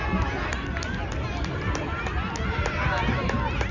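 Many high children's voices shouting and calling out at once during a youth football game, with a run of short, sharp clicks over it.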